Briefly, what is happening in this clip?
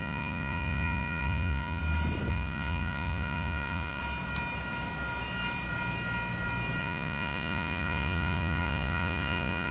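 Level crossing alarm ringing steadily while a KiwiRail DSG diesel shunting locomotive rumbles up to and across the crossing, hauling container wagons.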